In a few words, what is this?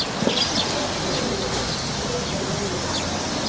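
ambience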